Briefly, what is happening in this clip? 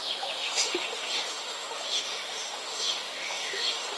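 Small birds chirping in quick, dense runs, with now and then a short whistle, over a steady soft rush of rippling water.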